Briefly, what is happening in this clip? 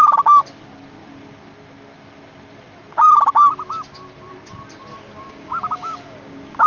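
Zebra dove (perkutut) cooing.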